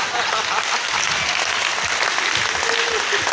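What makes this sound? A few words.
audience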